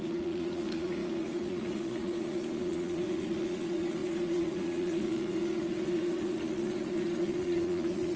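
Chicken wings deep frying in hot lard in a cast iron pot: a steady sizzle and bubbling of the oil, with a constant hum underneath.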